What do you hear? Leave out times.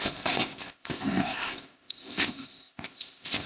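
Steak knife sawing through packing tape and cardboard along a shipping box's seam: a long run of irregular scratchy rasps and tearing.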